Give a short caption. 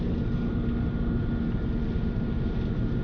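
Steady running hum and rumble of a moving road vehicle heard from inside it, with light rattling at times.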